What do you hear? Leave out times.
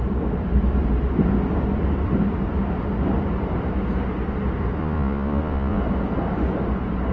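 Keisei 3100 series electric train (Toyo hybrid SiC-VVVF control) running at a steady speed, heard from inside the passenger car: a constant rumble of wheels on rail with a steady low hum.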